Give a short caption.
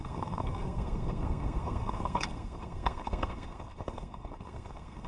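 Mountain bike riding fast down a rough dirt and rock trail, heard from a helmet-mounted camera: a steady rumble of tyres and rattling bike with wind buffeting the microphone.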